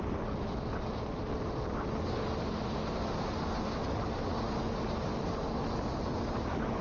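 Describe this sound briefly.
Motorcycle engine running at a steady cruising speed, its even note nearly buried under heavy wind rushing over the microphone.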